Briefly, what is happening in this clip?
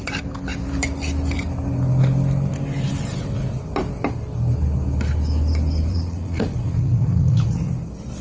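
Spoons and forks clinking against plates and bowls during a meal, in irregular sharp clicks, a few of them louder. A low steady hum runs underneath.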